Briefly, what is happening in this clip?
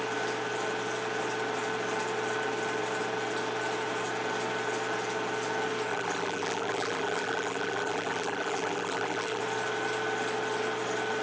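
Film projector running.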